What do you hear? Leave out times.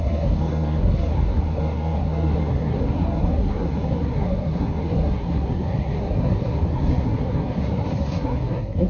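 Diesel railcar running, heard from inside the passenger cabin: a steady low engine drone mixed with rolling wheel noise on the rails.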